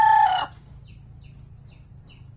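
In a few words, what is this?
rooster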